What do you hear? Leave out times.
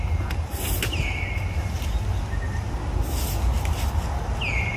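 Forest bird calling.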